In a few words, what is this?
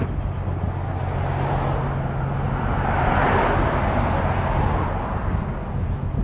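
truck engine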